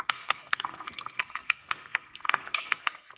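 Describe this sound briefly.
A spoon stirring and mashing a thick tomato-paste, oil and soft-cheese mixture in a small ceramic bowl, clicking and scraping against the bowl in rapid, irregular strokes.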